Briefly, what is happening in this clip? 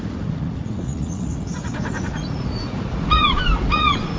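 Outdoor ambience with a steady low hum.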